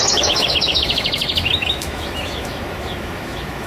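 A songbird singing a fast trill of repeated high notes that fall steadily in pitch, lasting about two seconds, followed by faint outdoor background.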